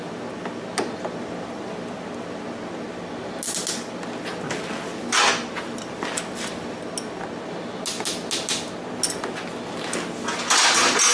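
Scattered clicks and taps of tools and parts being handled, then near the end a loud clatter of small metal parts and tools being rummaged through.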